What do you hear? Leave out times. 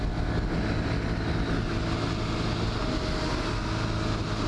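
Stock Honda Grom's 125 cc single-cylinder four-stroke engine running at road speed through its quiet stock exhaust, mixed with wind rushing past the microphone.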